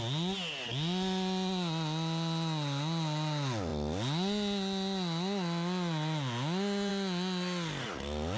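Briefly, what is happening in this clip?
A few scattered knocks and rustles.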